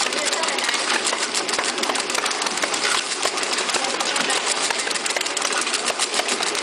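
Automatic flat labeling machine for lighters running: a steady, fast clatter of rapid mechanical ticks over a constant motor and conveyor noise.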